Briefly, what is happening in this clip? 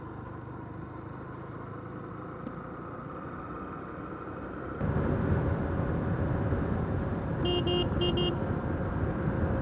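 Yamaha YBR-G 125 single-cylinder motorcycle engine running under way, with road and wind noise on the helmet camera's microphone.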